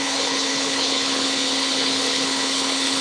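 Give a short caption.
Electric drill running steadily, spinning a 3D-printed plastic ball bearing with steel BB balls inside, held by hand on its outer race.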